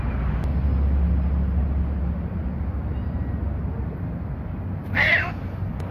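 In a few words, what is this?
cat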